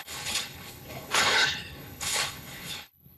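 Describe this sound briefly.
Aluminium foil and paper towel rustling and crinkling as a large raw bone-in beef rib is handled on a foil-lined baking tray.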